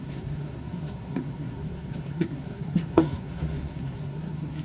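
Soft thumps and taps of a cat pouncing and batting a small toy about on a rug, about five in all, the loudest a little after three seconds in, over a steady low hum.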